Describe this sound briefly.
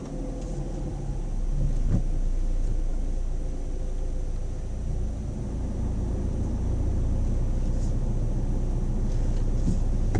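Car pulling away from rest, heard from inside the cabin.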